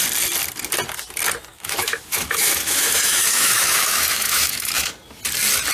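Silver Reed LK150 knitting machine carriage being pushed across the needle bed, a continuous rasping swish as it knits. It goes in about three sweeps, with brief pauses where it turns at the ends.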